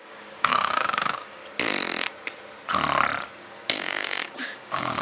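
A run of about five short fart noises, each under a second long, the first and longest with a rapid flutter.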